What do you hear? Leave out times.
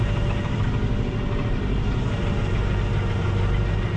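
Fendt Farmer 410 Vario tractor's four-cylinder diesel engine running steadily at an even speed.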